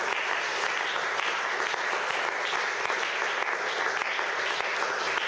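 Congregation applauding: a steady, dense round of clapping.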